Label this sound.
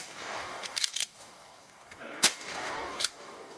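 shotgun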